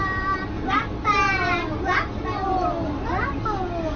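Young children's high-pitched, excited voices calling out several times, with gliding pitch, over the steady low rumble of a city bus.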